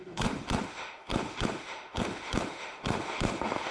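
Eight shots from a CZ Shadow 2 pistol, fired as four quick pairs about a third of a second apart, with the pairs just under a second apart. Each shot cracks sharply and is followed by a brief echo.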